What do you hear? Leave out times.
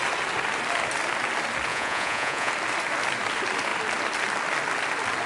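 Audience applauding steadily, an even clatter of many hands clapping.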